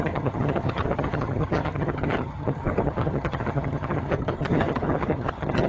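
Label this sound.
wind noise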